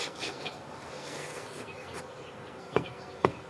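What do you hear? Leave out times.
A flying insect buzzing around, swelling louder a few times as it passes close. There are a few light knocks and scuffs of sneaker soles on wooden deck boards.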